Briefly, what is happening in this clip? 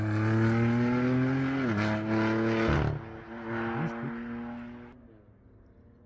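Race cars accelerating past on a circuit, their engine notes climbing in steps with quick upshifts.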